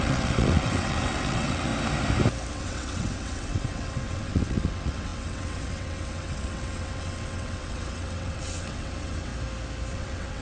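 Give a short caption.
Fire engine's engine running steadily with a low rumble, with a few short knocks over it.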